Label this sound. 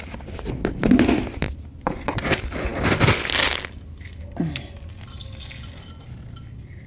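handling noise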